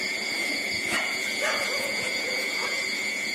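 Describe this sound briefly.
Six-day-old puppies nursing, with soft suckling noises and a few faint squeaks, over a steady high-pitched whine.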